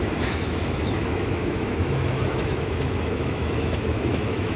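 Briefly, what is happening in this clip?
Passenger carriages of a train rolling slowly past close by, the wheels running steadily on the rails.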